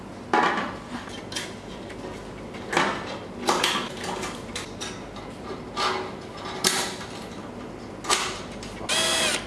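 Aluminium mounting rails, clamps and panel frames being handled and snapped into place: a series of sharp metallic clacks and knocks. About eight and a half seconds in, a cordless drill whirs in two short runs, driving a fastener into a rail clamp.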